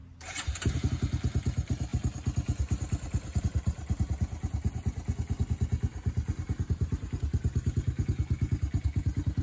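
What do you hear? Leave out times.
Honda TRX250EX ATV's single-cylinder four-stroke engine with an aftermarket Big Gun exhaust, cold-started on the electric starter.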